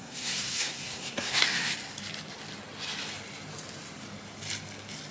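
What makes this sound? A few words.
paper wrapper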